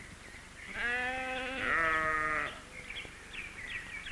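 Sheep bleating: two long, overlapping bleats start about a second in, followed by a run of short, high chirps.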